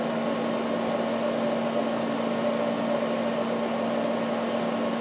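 Steady machine hum from a running room appliance: a constant low tone with a fainter higher one over an even hiss, unchanging throughout.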